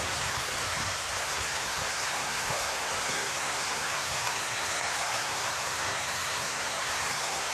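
Pond fountain's spray splashing onto the water, a steady hiss.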